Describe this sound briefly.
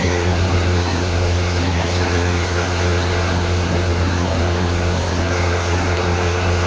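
Car engine idling with a steady low hum.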